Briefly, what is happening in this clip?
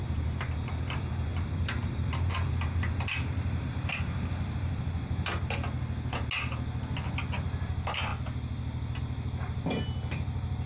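Wood-turning lathe running steadily with a motor hum and a high whine, with irregular sharp clicks and knocks as it works the wood.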